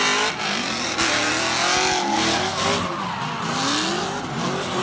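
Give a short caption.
Drift cars sliding through the corners, their engines revving up and down while the tyres squeal. Several engines can be heard at once, rising and falling in pitch.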